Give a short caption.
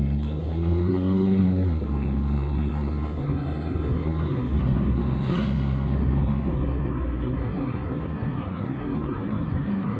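Car engine and tyre noise heard from inside the cabin while driving.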